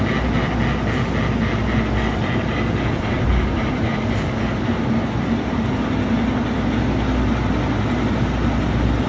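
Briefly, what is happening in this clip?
OPP film printing press running at a steady speed: its rollers and drive turn with a continuous mechanical rumble and an even hum.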